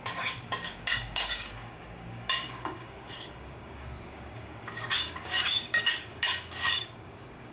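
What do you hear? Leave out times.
Metal spatula scraping and knocking against a metal frying pan as fried potato cubes are pushed out of it into a glass serving bowl. It comes in several short runs of scrapes and clinks.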